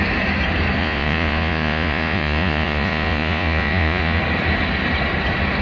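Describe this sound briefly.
Model freight cars rolling past on the layout's track: a steady rolling rumble and whine of small metal wheels on rail, easing slightly in loudness.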